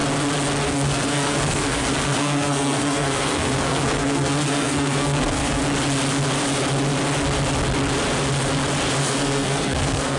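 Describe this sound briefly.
Aircraft engine noise: a loud steady drone with a low hum from an E-2 Hawkeye's turboprops on a carrier deck.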